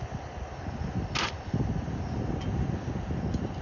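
Low, uneven rumble of wind on the microphone, with one sharp click of metal cookware being handled about one and a half seconds in and a couple of faint ticks after it.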